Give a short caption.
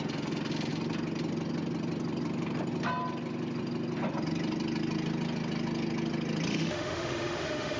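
Forklift engine running steadily as it carries bulk seed boxes.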